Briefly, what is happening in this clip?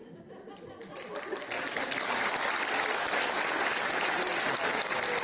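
Theatre audience applauding.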